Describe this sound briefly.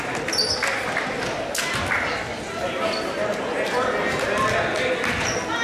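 Basketball dribbling and shoes on a hardwood gym floor, with spectators' voices echoing through the gymnasium.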